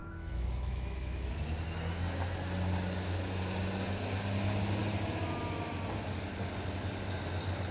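Diesel dump truck driving past close by, its engine rumbling under tyre and road noise. The sound starts suddenly about half a second in.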